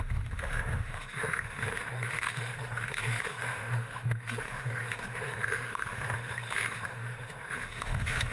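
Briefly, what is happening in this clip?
Breaking surf and whitewater rushing and churning around a surfboard-mounted action camera, which is dunked under the foam at times. Wind on the microphone adds a steady noisy rush with a heavy low rumble.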